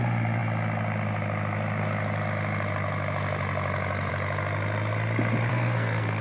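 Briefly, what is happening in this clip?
Mahindra Arjun tractor's diesel engine labouring under the load of two trailers of sugarcane.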